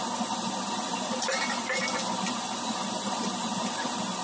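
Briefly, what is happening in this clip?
Water running from a tap onto steel utensils as they are washed.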